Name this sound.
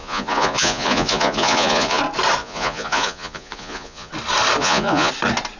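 hand saw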